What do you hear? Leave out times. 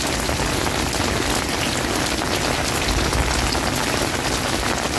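Heavy rain falling steadily on paved paths and puddles: a dense, even wash of drops hitting wet ground, unchanged throughout.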